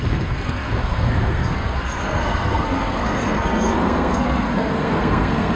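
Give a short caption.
Car traffic on a busy city avenue, heard from a moving bicycle, with wind buffeting the action camera's microphone as a steady low rumble.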